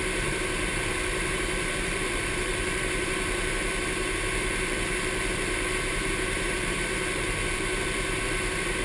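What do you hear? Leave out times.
Honda Pioneer 1000 side-by-side's parallel-twin engine idling steadily while the machine stands still.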